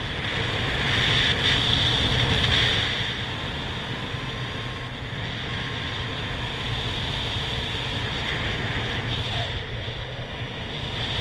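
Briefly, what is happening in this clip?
Wind rushing over the microphone of a paraglider in flight.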